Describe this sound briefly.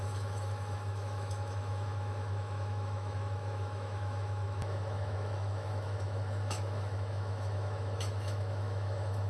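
A steady low machine hum with a rushing noise over it, like a motor or pump running, with a few faint clicks.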